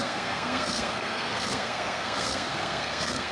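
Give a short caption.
Deutz pulling tractor's diesel engine running at the sled.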